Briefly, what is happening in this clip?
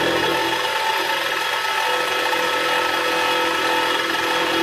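Small bench-top milling machine running.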